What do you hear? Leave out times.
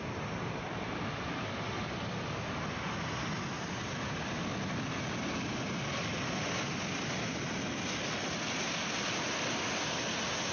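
Boeing 737 jet engines roaring as the airliner lands and rolls out along the runway.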